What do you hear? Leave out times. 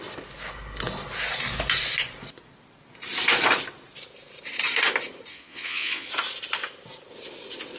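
Paper pages of a hardback dot-grid notebook being turned by hand: several rustling page turns.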